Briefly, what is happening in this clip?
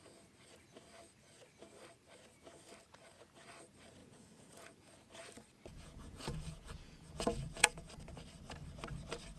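Machete splitting a wooden stake.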